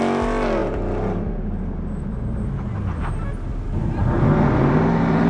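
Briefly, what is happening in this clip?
Pickup truck engines revving hard through an autocross cone course. Engine pitch climbs and falls in long sweeps, three big ones, as the trucks accelerate and brake between cones.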